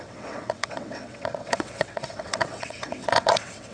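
Scattered small sharp clicks and ticks from a baby hedgehog shifting about in a soft blanket, with a louder pair of clicks about three and a half seconds in.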